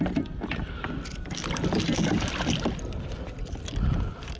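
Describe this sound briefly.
A big hooked fish splashing and thrashing at the water's surface beside a kayak as it is lipped with a lip grip, with scattered clicks and knocks of tackle against the boat.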